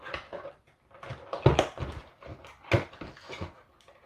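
Packaging of a diamond painting kit rustling and crinkling in irregular bursts as it is being opened by hand.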